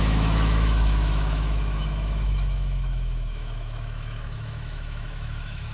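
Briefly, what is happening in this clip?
John Deere 5105 tractor's three-cylinder diesel engine running steadily as it pulls a two-bottom reversible mouldboard plough.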